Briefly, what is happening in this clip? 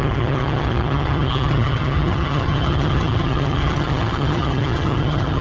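Automatic scooter's small engine running steadily on the move, under an even rush of road and wind noise.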